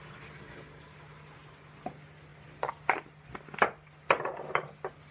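A spoon clinking and tapping against a spice container while chicken spice mix is scooped out: a quick run of sharp taps starting about two seconds in, over a steady low hum.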